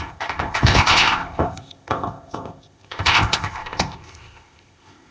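Handling noise from a ceiling fan's motor housing being turned over by hand: two bursts of scraping and rubbing with sharp clicks, about half a second in and again around three and a half seconds in.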